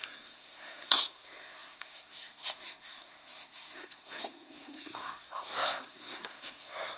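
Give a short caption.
Young baby breathing noisily in short wheezy breaths.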